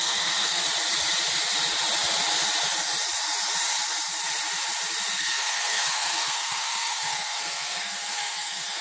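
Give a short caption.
HIGHTEX S700 hot air welding machine running, sealing a tape over a butt seam: a steady hiss of hot air from the welding nozzle with a high, even whine from the machine.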